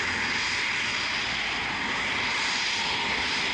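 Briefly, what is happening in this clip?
Twin Eurojet EJ200 turbofans of Eurofighter Typhoons.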